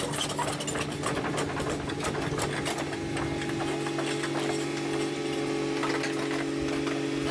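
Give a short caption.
Tracked excavator crawling slowly over a rubber speed bump: its engine runs steadily while the steel track links keep up a dense, irregular clicking and clatter.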